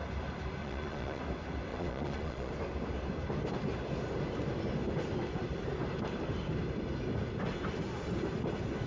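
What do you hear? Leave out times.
Train running along the rails: a steady rumble with irregular clacks of the wheels over rail joints.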